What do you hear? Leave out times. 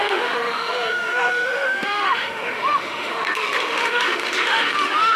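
Footballers' voices shouting and calling across the pitch during open play, several overlapping.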